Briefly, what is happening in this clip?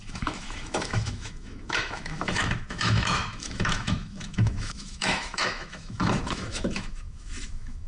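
Scattered light knocks, clicks and rubbing from gloved hands handling parts in a car's engine bay.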